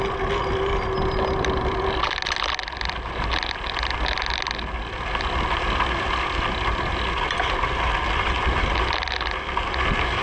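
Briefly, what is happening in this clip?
Wind rushing over the microphone of a moving bicycle, with tyre rolling noise and a few knocks over bumps in the trail.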